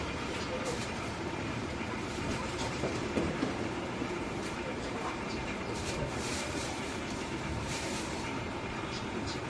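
Steady background din of a busy market or street, with distant voices and a few faint short clicks.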